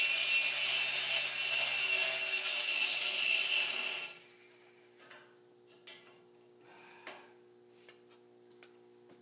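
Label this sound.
angle grinder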